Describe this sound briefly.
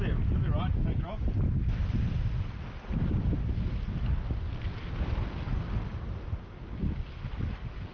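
Wind buffeting the microphone in uneven gusts over the wash of sea surf breaking on rocks.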